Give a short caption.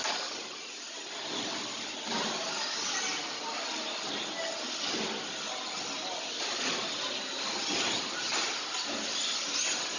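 Several electric radio-controlled short course cars racing on an indoor track, their motors whining high and rising and falling as they accelerate and brake, with occasional sharp knocks.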